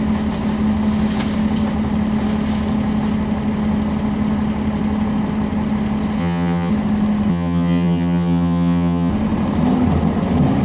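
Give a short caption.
Bus interior: the Cummins ISL9 inline-six diesel of a 2011 NABI 40-SFW transit bus runs with a steady hum.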